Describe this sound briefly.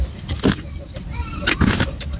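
Hand metal shears snipping a thin silver sheet, making irregular sharp clicks and snaps, with metal tools clinking on the bench.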